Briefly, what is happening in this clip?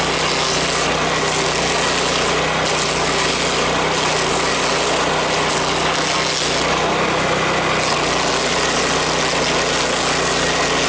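Power King stump grinder running steadily as it grinds an ash stump.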